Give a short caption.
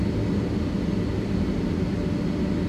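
Steady jet engine roar heard from inside the cabin of a Boeing 767-300ER, with a constant low hum under it.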